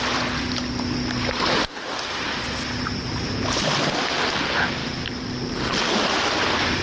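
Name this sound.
paddle splash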